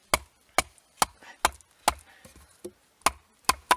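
A wooden baton striking the spine of a Nessmuk knife, driving the blade down through a knot in a split log. The strikes are sharp, about two a second, with a short pause a little after one and a half seconds in before they resume.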